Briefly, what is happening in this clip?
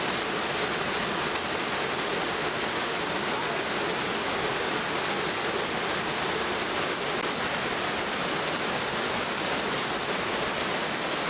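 Floodwater gushing out of a karst cave mouth and cascading down a rocky channel: a steady, loud rush of white water from a cave spring in flood after heavy rain.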